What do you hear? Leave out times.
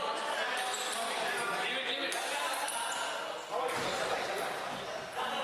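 Indistinct chatter of onlookers echoing in a large hall, with a few light taps of a table tennis ball being bounced between points.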